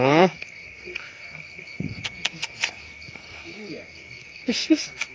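A cat gives one loud meow, rising in pitch, right at the start, with a shorter call near the end, over a steady chorus of crickets. A few sharp clicks come in the middle.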